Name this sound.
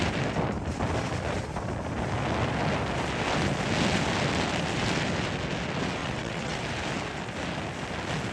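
wind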